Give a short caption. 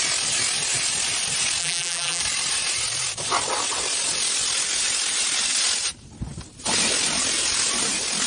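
Siphon-feed air spray gun spraying contact adhesive onto the underside of a car roof.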